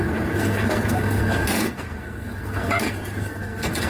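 Steel excavator track chain links clanking a few times as they are handled and set into a pin press, over a steady low hum.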